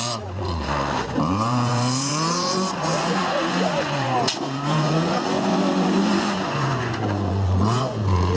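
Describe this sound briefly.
FSO Polonez Caro rally car's engine revving hard and falling back again and again, over and over in quick succession, as it is driven flat out between bends with gear changes and lifts off the throttle.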